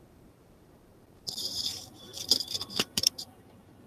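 Brief metallic jingling starting about one and a half seconds in, followed by a handful of sharp clicks, all over within about two seconds.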